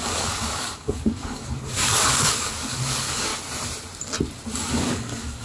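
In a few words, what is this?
bubble wrap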